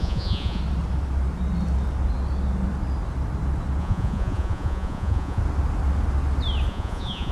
Weimar, Deutschland - OstPunkt
Seam (Studio fuer elektroakustische Musik) - klangorte - OstPunkt